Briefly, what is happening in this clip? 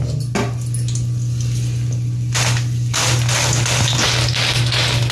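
Dried Byadgi red chillies being tipped into a hot oiled aluminium kadai and stirred.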